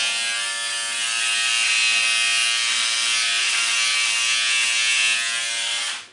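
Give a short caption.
Philips OneBlade electric shaver buzzing steadily as it is run over foam-covered stubble on the neck, chin and upper lip.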